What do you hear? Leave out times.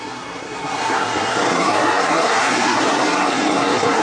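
Several USRA dirt-track Modified race cars' V8 engines running hard in a race, the engine pitch wavering up and down as the cars go through the turns.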